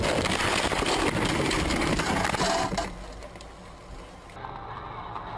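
A car's road and engine noise: a loud rushing noise that drops sharply about two and a half seconds in, leaving a quieter low rumble.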